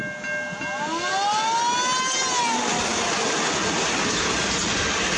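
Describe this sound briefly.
John Holland track tamping machines running past on the line, a steady engine and wheel rumble.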